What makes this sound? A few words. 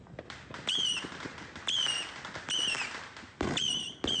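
firework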